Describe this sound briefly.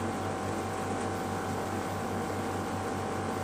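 Steady low electrical hum with an even hiss and a faint thin tone, the background noise of the recording with no other sound.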